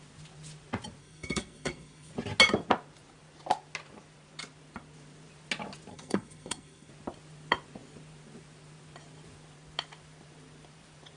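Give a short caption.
Wire whisk beating eggs and vanilla in a cut-glass bowl.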